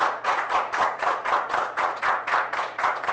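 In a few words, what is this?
applause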